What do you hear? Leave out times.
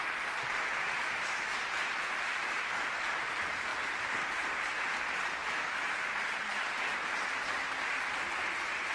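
Sustained audience applause, a steady, dense clapping that holds at an even level without letting up.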